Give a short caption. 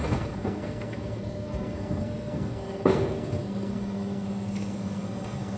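Cap injection moulding machine running, with a steady motor and pump hum made of several low tones.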